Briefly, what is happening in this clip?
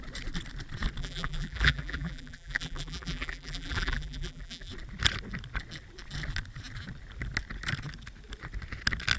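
Muffled underwater sound picked up by a camera hung on a mackerel handline: a low churning rumble of moving water with irregular clicks and knocks.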